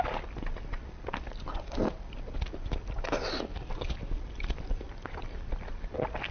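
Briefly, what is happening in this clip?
Eating sounds: repeated wet slurps of glass noodles in a sour-spicy broth, with chewing and biting into a whole peeled egg.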